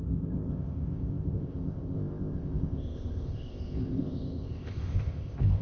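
Bare feet thumping twice on a wooden gym floor near the end, the second stamp the louder, as a leg is raised and set down in a kiba-dachi stepping move, over a steady low rumble of room noise.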